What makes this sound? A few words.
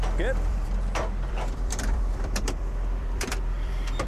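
post driver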